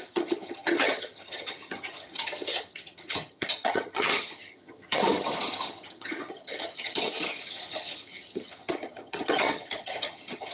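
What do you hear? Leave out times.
Plastic wrap and the packaging of a trading-card hobby box crinkling and crackling as the box is unwrapped and opened and its foil card packs are handled, with many sharp taps and clicks.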